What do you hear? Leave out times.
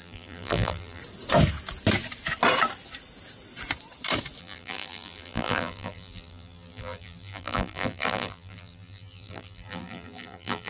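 Rustling.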